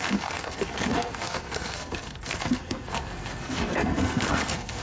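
Crumpled brown kraft packing paper crackling and rustling as it is pulled by hand out of a cardboard shipping box, in a quick, irregular run of crinkles.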